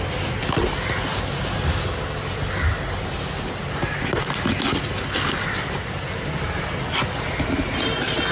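Cardboard carton being handled and opened by hand: a sharp knock about half a second in, two more a little past the middle, and a run of small clicks and rustles near the end as the flap comes open.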